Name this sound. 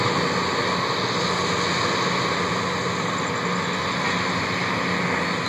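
tractor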